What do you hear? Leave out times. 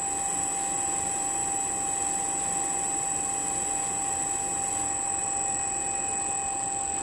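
ADEMS GMT II sharpening machine running steadily with a constant whine while manicure nippers are held against its spinning polishing wheel to polish their front faces.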